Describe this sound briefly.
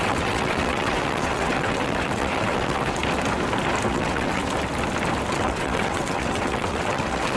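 Steady rainstorm: a dense, even patter of raindrops falling without a break.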